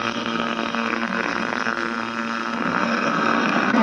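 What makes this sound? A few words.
electric hum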